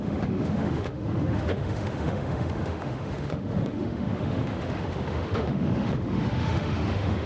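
Aerial fireworks shells bursting and launching in quick succession: a string of sharp booms over a continuous low rumble, with a crackle between them.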